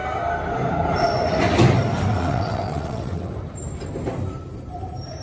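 Norfolk Southern welded-rail train's loaded flatcars rolling past, their steel wheels squealing in thin high tones over a low rumble. There is a loud metallic clank about two seconds in.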